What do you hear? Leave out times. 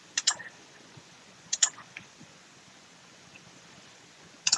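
Computer mouse button clicking faintly.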